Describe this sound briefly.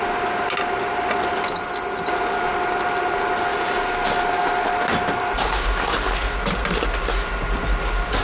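Stew bubbling in a square electric hot pot, with a steady whine underneath. A few sharp clinks of a metal ladle and spoon against a small metal cup come through.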